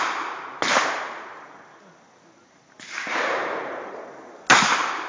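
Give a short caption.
Four shots from a 9mm revolver fired outdoors, each sharp crack trailing off in a long echo.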